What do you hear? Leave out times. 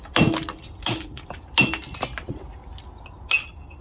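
Hammer striking a steel chisel held against a stone block, dressing it to shape.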